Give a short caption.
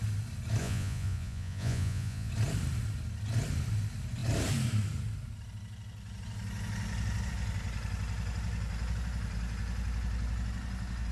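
Royal Enfield Super Meteor 650's 648 cc parallel-twin engine idling through its stock exhaust.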